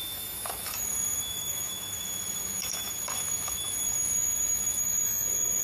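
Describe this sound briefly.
Coil whine from a YH11087A 5A MPPT solar charge regulator: a thin, very high-pitched steady whine.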